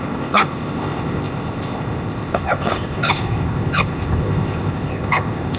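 Indian ringneck parakeets giving short chirps that fall steeply in pitch, about eight of them scattered irregularly, with one faint click about halfway.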